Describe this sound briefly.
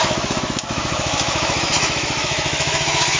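Yavuz 300 two-wheel tractor (power tiller) engine running steadily while it pulls a trailer loaded with heavy firewood logs.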